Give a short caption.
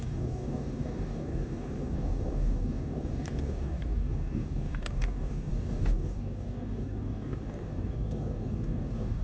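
Steady low rumble of a car driving, heard inside the cabin: engine and tyre noise on the road.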